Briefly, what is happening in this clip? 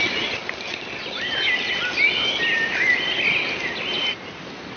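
Woodland birds singing, a busy chorus of short chirping phrases that goes on throughout.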